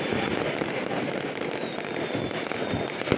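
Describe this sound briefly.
Many fireworks bursting at once: a dense, unbroken crackling and popping.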